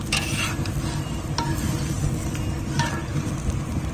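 Pancake batter sizzling steadily on a large muurinpohja griddle pan over a wood fire, with a few light clicks.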